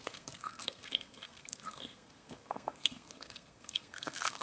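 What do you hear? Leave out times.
Close-miked crunching bites into the crisp, deep-fried pastry of a chicken samosa, with chewing in between.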